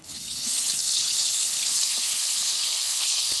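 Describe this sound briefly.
Turmeric-coated small fish frying in hot oil in an aluminium karahi over a wood fire.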